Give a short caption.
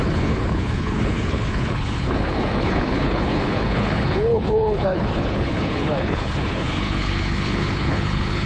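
A motor vehicle's engine running steadily on the move, with road and wind noise on the microphone.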